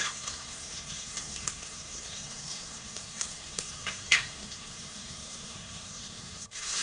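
Green chillies, dry red chillies and panch phoron frying in hot oil in an aluminium pressure cooker: a steady sizzle with a few sharp clicks of a metal spoon against the pot. Near the end the sizzle breaks off for an instant and comes back louder.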